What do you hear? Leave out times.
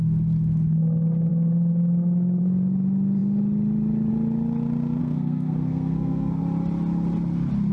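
Car engine heard from inside the cabin, pulling under hard acceleration.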